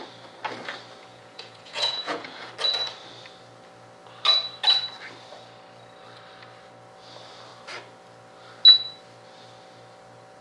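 Irregular sharp clicks and taps from RC radio gear being handled, several with a brief high ping, the loudest about nine seconds in.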